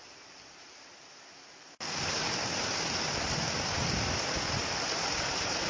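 Heavy rain pouring steadily onto trees, leaves and ground, a dense even hiss. A little over one and a half seconds in it cuts abruptly to a louder, closer downpour.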